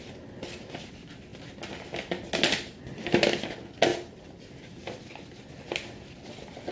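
A folded sheet of paper rustling and crinkling as it is handled and pressed flat, in irregular bursts, the loudest a little under halfway through.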